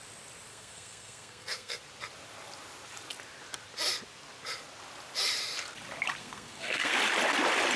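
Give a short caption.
Loose soil being dropped onto a person lying on the ground: scattered soft patters and small impacts.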